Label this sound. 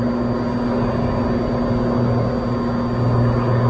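airplane engine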